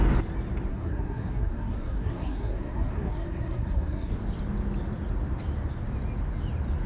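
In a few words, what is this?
car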